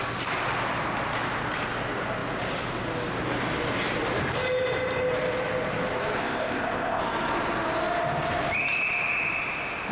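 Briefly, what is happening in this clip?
Indoor ice hockey play: skate blades scraping and carving on the ice with stick and puck knocks, over a steady low rink hum, with a few sharper swells of scraping.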